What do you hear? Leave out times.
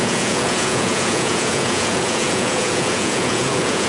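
Heidelberg Speedmaster SX 74 five-colour sheetfed offset press running: a loud, steady mechanical clatter with a fast, even rhythm.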